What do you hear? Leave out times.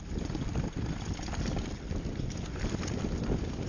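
Mountain bike running fast downhill on a dirt and stony trail: wind rushing over the microphone, tyres on loose ground and the bike rattling over bumps.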